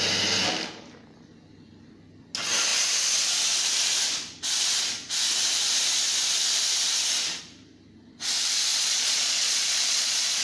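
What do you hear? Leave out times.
Faema E71 espresso machine.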